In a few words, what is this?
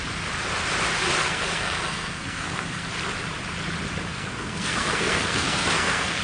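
wind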